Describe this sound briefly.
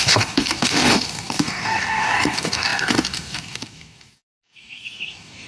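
Freshly caught fish flapping in a plastic basin, a quick run of sharp slaps and knocks against the plastic. A rooster crows in the background. The sound cuts out briefly, and a rooster crows again.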